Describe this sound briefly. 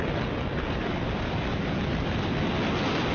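Wind rushing over an on-ride camera's microphone together with the rumble of a steel roller coaster train running along its track at speed, a loud, steady rush.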